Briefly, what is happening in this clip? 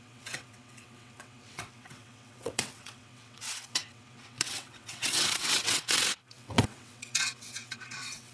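Hand-levered valve spring compressor working on the valve springs of an aluminium LS cylinder head: scattered sharp metal clicks and ticks as the tool is seated and the springs are compressed.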